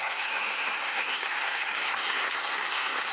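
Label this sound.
audience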